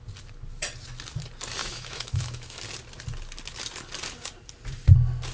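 Clear plastic bag crinkling and rustling in the hands as a wax pack of baseball cards is slid out of it, with a dull thump about five seconds in.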